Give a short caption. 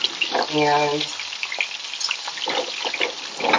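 Coconut-coated shrimp frying in coconut oil in a frying pan: a steady sizzle with irregular crackles and pops of spitting oil.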